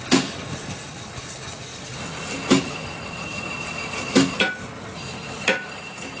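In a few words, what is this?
hammer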